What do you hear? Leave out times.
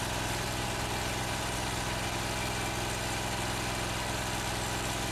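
Small engine of an M-50 hydraulic stone splitter running steadily at idle.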